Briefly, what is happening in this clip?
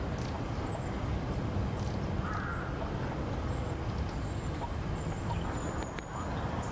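Wild birds calling over a steady low background rumble.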